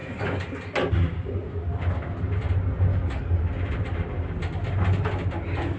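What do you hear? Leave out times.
Old elevator car running with a steady low hum.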